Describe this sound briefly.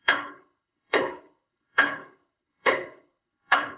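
Comtoise clock ticking, paced to a metronome's 70 beats per minute.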